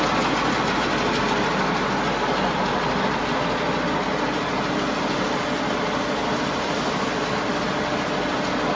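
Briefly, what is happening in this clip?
Small motor-driven flat-die pellet mill running steadily under load as it presses feed into pellets: a continuous mechanical running noise with a faint steady hum.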